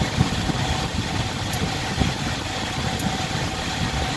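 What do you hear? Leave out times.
Audi S5's 3.0 TFSI V6 idling steadily, heard from inside the cabin.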